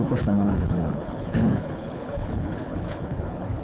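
A lecturer's voice in short fragments near the start and again at about a second and a half, over a steady low rumble and hiss that runs under the whole recording.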